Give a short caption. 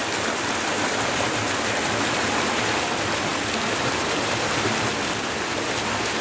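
Shallow river rushing and splashing over rocks in small rapids: a loud, steady roar of whitewater.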